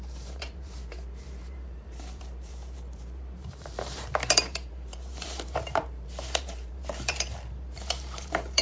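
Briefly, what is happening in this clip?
Crunchy slime crackling and crunching under pressing fingers, in irregular clusters of crisp crackles.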